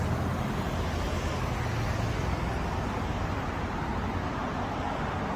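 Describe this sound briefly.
City street traffic: a steady wash of tyre and engine noise.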